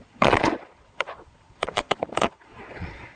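Plastic containers being handled and set down on a wooden bench: a short scuffing thump about half a second in, a click, then a quick run of about four sharp knocks, and a faint soft rustle near the end.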